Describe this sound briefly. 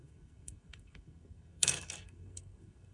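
Small plastic Lego bricks being pried apart by hand and dropped onto a pile of loose pieces on a wooden table.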